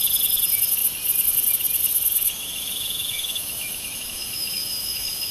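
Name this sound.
crickets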